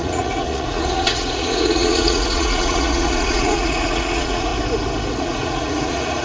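Engine of a Hyundai coach running steadily as it pulls away, over steady street noise, with a sharp click about a second in.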